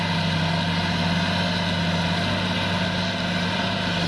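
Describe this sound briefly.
John Deere 8345R tractor's six-cylinder diesel engine running steadily under load while it pulls a disc cultivator through stubble, its note creeping slightly higher in the last stretch.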